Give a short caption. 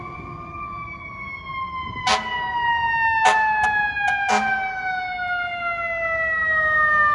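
Fire truck mechanical siren winding down in a long falling whine, revved back up in short steps a few times.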